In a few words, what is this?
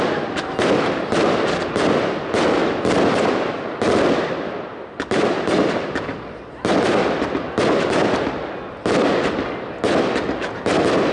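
fireworks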